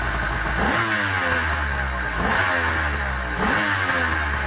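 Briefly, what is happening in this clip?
Yamaha LS2000 jet boat's two-stroke 1200 engines idling on the trailer on a flush hose, out of the water.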